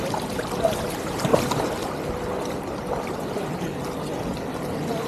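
Shallow floodwater sloshing and swishing around legs as someone wades through a flooded street.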